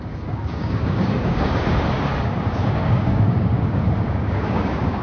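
Roller coaster train rolling along its steel track in a broad, noisy rumble that swells about a second in and stays loud.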